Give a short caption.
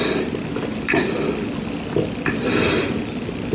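A person drinking water through the straw of a plastic sport water bottle: faint swallowing clicks with three breaths through the nose in between.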